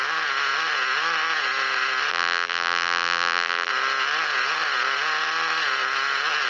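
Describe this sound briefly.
Traxxas TRX 3.3 two-stroke nitro engine running steadily without load, its pitch wavering and stepping up and down several times.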